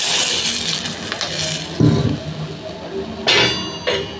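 Well-heated cooking oil poured onto flour in a steel bowl, hissing and sizzling for the first couple of seconds as it hits the dry flour. Two sharp knocks follow, a soft one about two seconds in and a louder one a little later.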